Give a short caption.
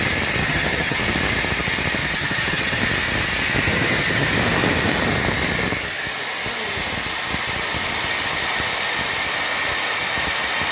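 Steady hiss of a robotic diode-laser welding cell at work, the rush of gas and air jets around the welding head as it welds a steel cylinder, with faint steady high tones.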